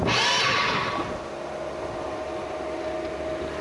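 Angle-grinder motor of a homemade electric outboard whining in a loud burst, its pitch sagging a little. It then runs on more quietly with a steady hum.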